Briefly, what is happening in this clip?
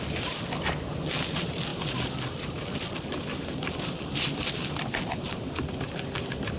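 Rustling and crunching of dry garden debris being handled, with many small clicks and crackles.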